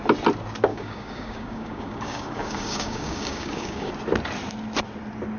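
Plastic brake-light housings being handled: a few light clicks and knocks, three close together at the start and two more near the end, over a steady background hum and hiss.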